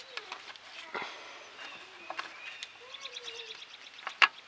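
A few sharp clicks and knocks of a hand working in at the mower's underside near a bolt, the loudest near the end, with birds chirping in the background.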